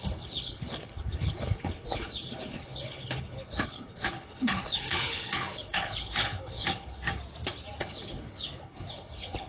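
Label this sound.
water tap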